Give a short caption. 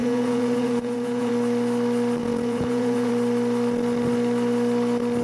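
Bridgeport milling machine's spindle running at constant speed with a steady, even-pitched whine while a 1/4-inch four-flute end mill plunges into a steel bar to cut a slot.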